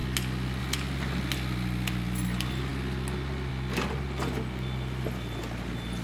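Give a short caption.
Komatsu PC58 mini excavator's diesel engine running steadily under work.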